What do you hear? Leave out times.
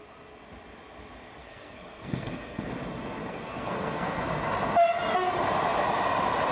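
Blue double-deck electric commuter train passing at speed: a falling tone as it comes by.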